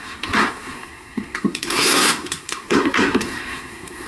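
Acrylic quilting ruler and rotary cutter handled on a cutting mat: several light clicks and taps, and a short swish about two seconds in.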